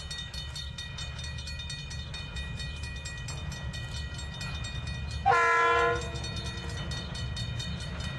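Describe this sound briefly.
Diesel-electric locomotives hauling a milk train, including DFB 7241, approach and pass, their engine rumble growing steadily louder.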